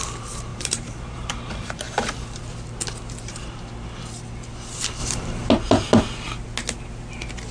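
Light clicks and faint rustling from a trading card being handled and slid into a soft plastic penny sleeve, then three sharp taps in quick succession about six seconds in.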